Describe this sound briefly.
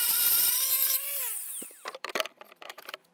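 Scattered clicks and taps of plastic dry verge units being handled and fitted.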